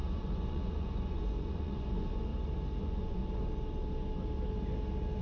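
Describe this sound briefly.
Agusta AW119 helicopter's single PT6B turboshaft engine and rotors running steadily on the ground, heard from inside the cockpit: a constant low rumble with a steady turbine whine over it.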